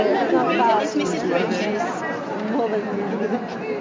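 Indistinct chatter of many people talking at once in a large hall.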